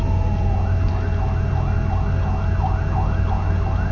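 A siren: a slow falling wail in the first second, then a rapid yelp sweeping up and down about three times a second, over a steady low hum.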